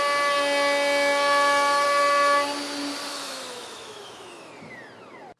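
Festool OF 2200 plunge router with a large chamfer bit running steadily and cutting a bevel into the underside edge of a hardwood tabletop. About two seconds in it is switched off and its whine falls as the motor spins down, stopping abruptly about five seconds in.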